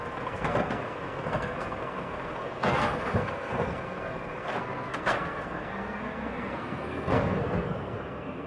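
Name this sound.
garbage truck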